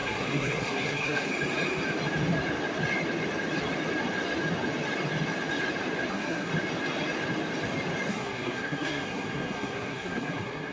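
Metro train running out of the terminal platform toward the dead-end siding: steady rail running noise with high steady squealing tones, the higher tone dropping out about two and a half seconds in, the whole slowly fading.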